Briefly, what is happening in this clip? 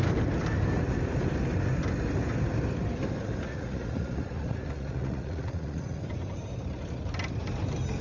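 A moving road vehicle's engine and road noise, heard from inside the vehicle as it drives along: a steady low rumble.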